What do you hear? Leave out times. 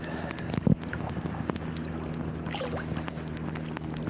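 Choppy seawater sloshing and splashing around a phone sealed in a plastic bag at water level, with many small clicks and crackles from the bag.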